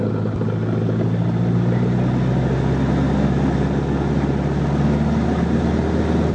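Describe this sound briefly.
Cessna 172SP's four-cylinder Lycoming engine and propeller heard from inside the cabin as the plane taxis onto the runway and begins its take-off roll.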